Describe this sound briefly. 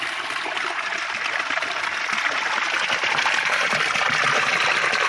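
Spring water pouring from a pipe into a stone basin.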